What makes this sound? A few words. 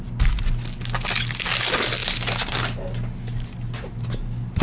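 card pack wrapper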